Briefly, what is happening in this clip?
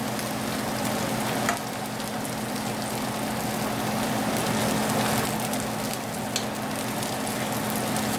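Potato halves sizzling steadily in hot corn oil in a nonstick frying pan, with a few light clicks as a metal spoon turns them. A steady low hum runs underneath.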